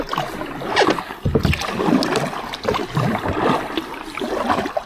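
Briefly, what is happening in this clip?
Kayak paddle strokes on calm water.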